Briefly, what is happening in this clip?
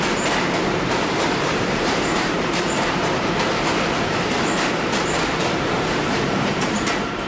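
Kawasaki R211A subway cars rolling through an elevated station, their wheels clicking over rail joints with a continuous rumble.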